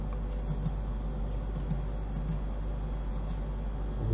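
Computer mouse clicks: about four quick press-and-release pairs spread through, over a faint steady electrical hum, with a brief low thump near the end.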